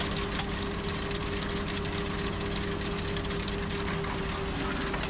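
Heavy diesel machinery idling: a steady engine drone with a held humming tone over it.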